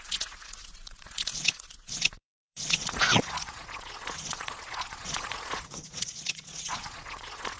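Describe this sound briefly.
Fish splashing and thrashing in shallow muddy water: a wet sloshing crackle with scattered sharp snaps.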